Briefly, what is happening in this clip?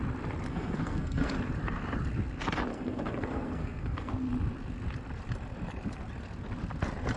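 Mountain bike rolling over rough trail: steady tyre and wheel noise with frequent knocks and rattles as it hits bumps.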